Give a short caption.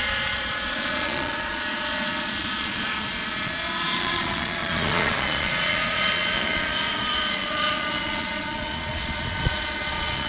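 Radio-controlled model helicopters flying overhead: a steady high-pitched whine from their motors and rotors that slowly rises and falls in pitch as they manoeuvre.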